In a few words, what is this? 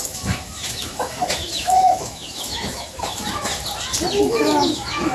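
chicken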